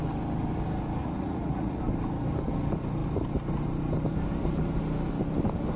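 Steady low rumble of a vehicle running, with a hiss over it.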